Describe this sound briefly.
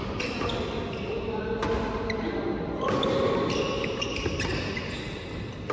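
Badminton rally.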